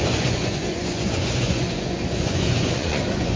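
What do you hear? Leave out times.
Freight train of tank cars and covered hoppers rolling past close by. The wheels clack over the rail joints in a steady, repeating rhythm over a continuous rumble.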